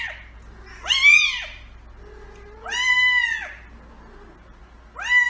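Kitten meowing repeatedly: five separate meows, each rising then falling in pitch, a second or two apart.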